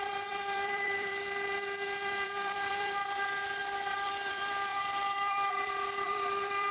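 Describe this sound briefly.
CNC router spindle running at a steady high whine while its bit cuts through MDF sheet.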